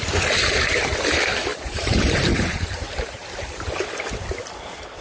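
Wind buffeting the microphone over water lapping in the shallows of a lakeshore, louder in the first half.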